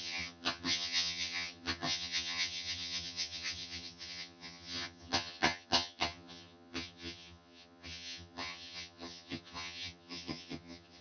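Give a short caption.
Hands rolling a rope of soft pretzel dough back and forth on a floured bamboo cutting board: dry, hissy rubbing strokes with scattered soft taps, opening with a quick run of ticks.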